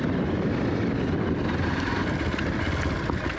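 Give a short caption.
Hero XPulse 200 single-cylinder motorcycle engine starting and running.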